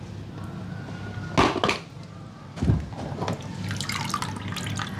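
Small plastic toy truck dropped into a tub of water: two sharp splashes about one and a half seconds in, a low plop a second later, then water sloshing and dripping.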